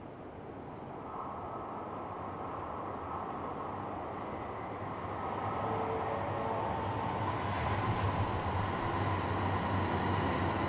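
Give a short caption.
A Shinkansen bullet train running through the underground Ueno Station platform without stopping.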